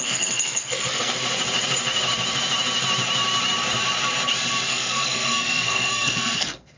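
Cordless drill boring into a cast intake part: a steady motor whine with a little grinding. It stops briefly just after the start, then runs again for about six and a half seconds and stops near the end.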